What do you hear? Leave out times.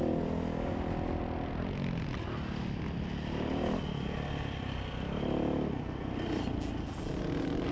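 Dirt bike engine being ridden hard around a motocross track, its pitch repeatedly rising and falling as the throttle opens and shuts through the turns and jumps, over a steady rumble of wind and chassis noise.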